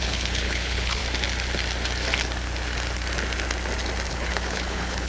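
Fruit in rum and molasses sizzling and crackling steadily in a hot skillet while the rum flames off.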